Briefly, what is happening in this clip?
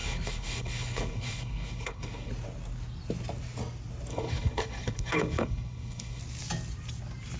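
Hand-handling noises around a pressure washer pump's oil drain: a towel rubbing.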